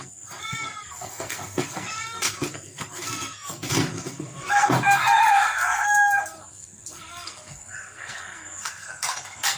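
Chickens calling, a run of short rising-and-falling calls, then a rooster crowing for about a second and a half, starting about four and a half seconds in. A sharp knock comes just before the crow, and light clatter runs throughout.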